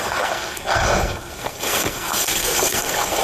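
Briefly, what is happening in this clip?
Water sloshing and splashing around people wading in a creek and dragging branches out of a log jam, with scattered cracks and knocks of wood.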